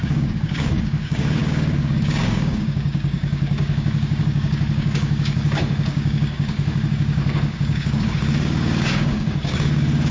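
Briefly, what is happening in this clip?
Small engine of a 150cc mini jeep idling steadily, with scattered light clicks and knocks over it.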